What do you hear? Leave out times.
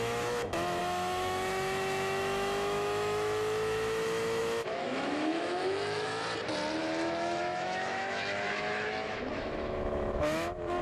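Lexus GS F's 5.0-litre V8, breathing through Novel headers and exhaust, first blipped several times while standing, each rev rising and falling quickly.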